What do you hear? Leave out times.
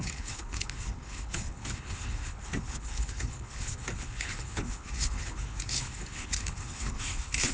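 Screwdriver turning the worm screws of jubilee hose clips to tighten them on heater hoses: a run of small, irregular clicks and scrapes.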